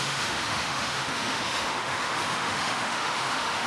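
Steady, even rushing noise of outdoor street ambience, with a low hum in the first half second.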